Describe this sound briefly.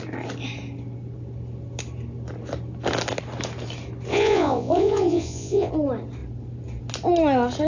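Crinkling and rustling of things being handled, with short tearing sounds of tape pulled from a roll for labelling belongings, as scattered small clicks and rustles.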